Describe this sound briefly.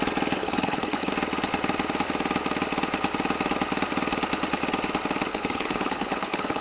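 Enya 90 four-stroke glow model airplane engine running unmuffled with an open exhaust, turning a 14x8 propeller at a steady speed and tuned to run without its muffler.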